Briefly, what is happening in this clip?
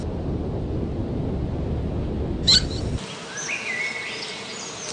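A low outdoor rushing noise with two sharp clicks.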